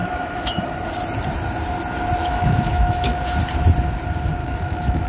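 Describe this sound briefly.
Steady mechanical whine over a low rumble from the fishing boat's running machinery.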